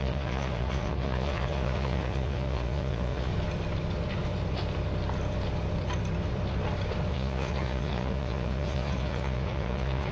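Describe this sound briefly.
Massey Ferguson 420's 3.3-litre three-cylinder diesel engine running steadily under load, pulling a two-furrow mounted plough through the soil.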